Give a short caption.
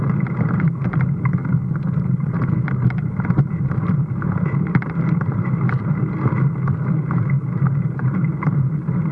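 Mountain bike ridden up a dirt track, heard from a bike-mounted action camera: a steady low rumble of tyres on dirt and wind on the microphone, with frequent small clicks and rattles.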